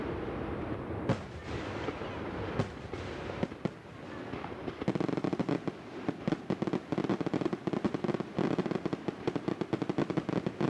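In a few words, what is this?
fireworks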